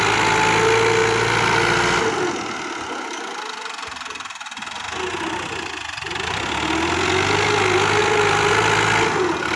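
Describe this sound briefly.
Fiat 640 tractor's diesel engine working under load as its front blade pushes sand, rising and falling in pitch and loudness over several pushes, with a few short dips.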